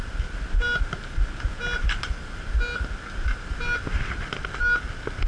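Race start-gate countdown clock beeping out the last seconds before the start: five short, identical beeps, one a second.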